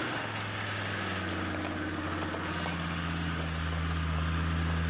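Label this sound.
car engine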